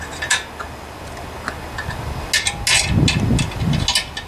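Metal clicks and clinks from hand work on a small engine's flywheel and coil area, with a short low whir about three seconds in.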